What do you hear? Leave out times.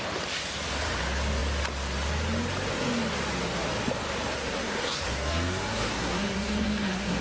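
Water gushing out of a breached concrete pond and washing across pavement, over a Toyota forklift's engine running and revving up and down.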